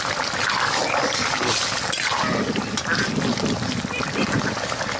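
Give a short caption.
Taro-stem and fish-head curry bubbling steadily in a metal pan on a wood-fired clay stove.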